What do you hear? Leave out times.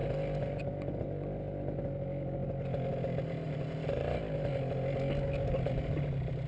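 Paramotor engine and propeller running steadily at an even pitch.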